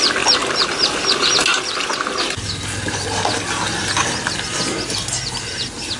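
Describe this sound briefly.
Chickens clucking.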